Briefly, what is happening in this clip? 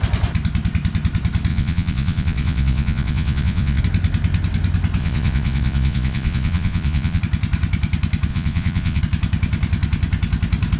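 An engine running steadily at an even, low speed with a fast regular beat.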